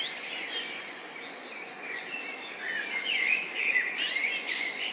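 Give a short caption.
Forest birdsong.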